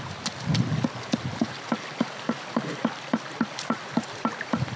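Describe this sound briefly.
Meat cleaver chopping raw chicken into mince on a wooden tree-stump block.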